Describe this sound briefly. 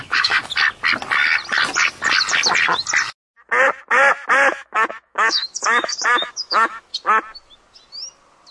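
A run of different animal calls one after another.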